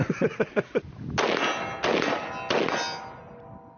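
Shots from a 7.62 mm FAL rifle at a steady pace, each followed by the ringing clang of struck steel targets, about five in all with a pause before the last. A quick run of softer knocks comes first.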